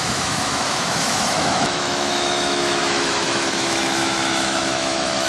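Heavy truck engine idling: a steady drone, with an even hum that comes in about two seconds in and holds.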